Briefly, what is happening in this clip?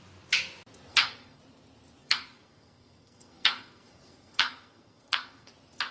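Kitchen knife slicing a carrot into rounds on a wooden cutting board.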